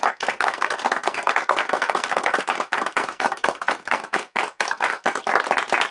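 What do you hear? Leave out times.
Applause: rapid, dense hand clapping that starts suddenly and runs on without a break.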